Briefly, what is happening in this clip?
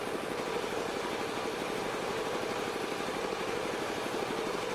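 CQP1 ultrasonic bottle washing machine running: a loud, steady mechanical noise with a constant high hiss and a few faint steady tones, and an occasional light click.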